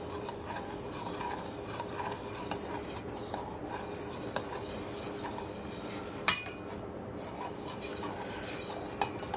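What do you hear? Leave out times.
Metal spoon stirring a thin milk and sour cream mixture in a stainless steel bowl, scraping and clinking lightly against the sides.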